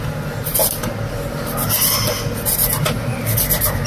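Kitchen knife slicing tomatoes on a plastic cutting board: faint, irregular taps and scrapes of the blade through the tomato and onto the board. A brief high squeak comes near the end.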